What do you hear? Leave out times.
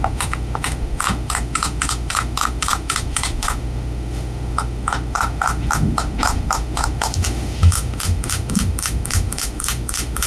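Fast light tapping on a small glass shot glass with toothpick gloves.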